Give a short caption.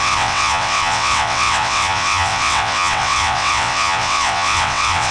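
Starter cranking the Ford 555 backhoe's diesel engine without it catching.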